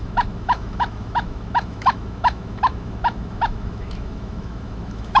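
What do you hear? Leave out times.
Pileated woodpecker calling.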